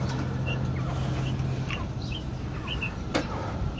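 Young quail giving scattered faint, short high chirps, some in quick pairs, with one sharp click a little past three seconds in.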